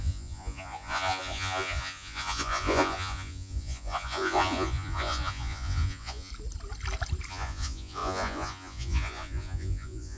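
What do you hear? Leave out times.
Hands splashing and scooping in shallow, muddy marsh water, with irregular splashes and trickling, as a net fish trap is worked down into the water.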